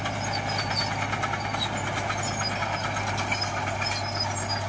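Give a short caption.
Diesel engine of heavy earthmoving machinery running hard, its pitch stepping up and down several times as the throttle and load change.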